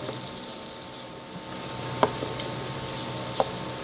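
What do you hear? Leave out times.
Saba banana slices sizzling as they fry in oil in a wok. Frequent short taps and scrapes come from a wooden spatula turning them in the pan.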